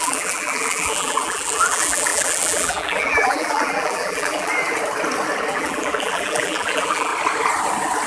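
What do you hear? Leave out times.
Shallow river water running and gurgling steadily over rocks and stones.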